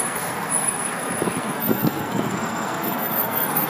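Steady road traffic noise, with a few brief, uneven louder bursts around the middle.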